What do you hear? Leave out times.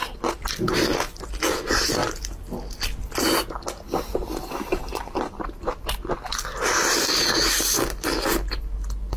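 Close-miked crunching, biting and chewing of a large raw marinated prawn, its shell cracking in many short sharp clicks.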